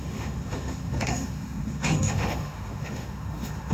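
Short metallic clicks and knocks as a metal rod pushes the piston and rubber seals into a combine's brake master cylinder held in a bench vise, a few seconds apart, over a steady low hum.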